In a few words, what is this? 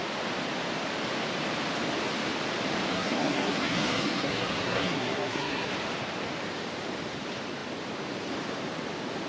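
ocean surf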